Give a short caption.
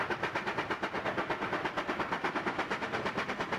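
Steam locomotive chuffing in a fast, even beat.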